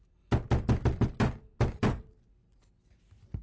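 Hard plastic card holders clacking against each other as a stack of cased trading cards is gathered and squared up: a quick run of about nine sharp clacks, then two more.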